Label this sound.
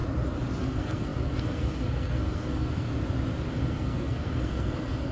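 traffic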